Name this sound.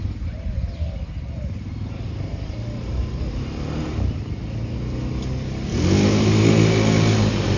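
ATV engine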